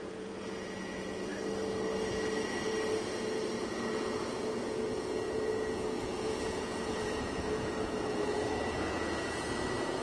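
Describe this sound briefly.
Airbus A321neo's twin turbofan engines running at taxi power: a steady jet whine over a broad engine rush.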